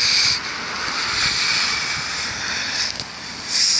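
Steady outdoor noise of wind and river water among broken ice floes, with a single sharp click about three seconds in.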